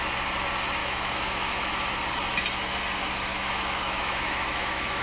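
A steady hum and hiss like a running fan, with two quick metal clicks about two and a half seconds in as a metal spoon spreading sauce taps the flatbread's metal baking tray.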